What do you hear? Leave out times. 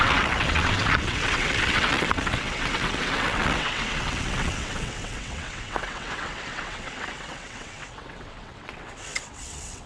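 Canyon Strive enduro mountain bike riding downhill: tyres and suspension clattering and knocking over rocks, with wind rushing over the camera's microphone.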